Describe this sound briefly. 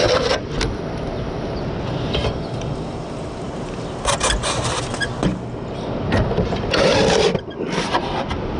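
A sheet of aluminum being fitted under the roof edge and screwed down: the thin metal scrapes and rubs against wood and the gutter, with knocks and several short louder bursts as two screws go in.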